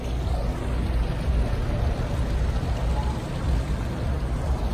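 Harbour ambience from a moored boat's deck: a steady low rumble under an even wash of noise, with no distinct events.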